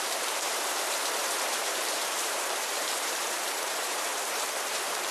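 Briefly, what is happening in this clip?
Heavy rain falling steadily: a dense, even hiss of countless drops, mostly in the upper range.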